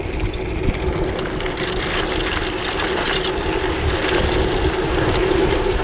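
Mountain bike rolling fast down a hard-packed dirt trail: the tyres give a steady hum that grows a little louder as the bike gathers speed, with scattered clicks and rattles from the bike and wind rumbling on the camera microphone.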